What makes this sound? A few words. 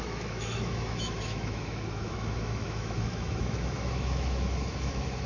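SUV engine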